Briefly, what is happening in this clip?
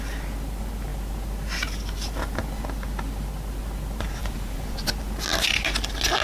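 Paper pages of a CD booklet turned by hand: short rustles and flicks of paper, several times.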